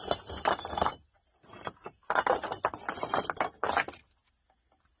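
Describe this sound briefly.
Rough sledge-split building stones (pedra marroada) clinking and knocking against one another as they are handled, in bursts of quick, sharp, ringing clinks with short pauses between them.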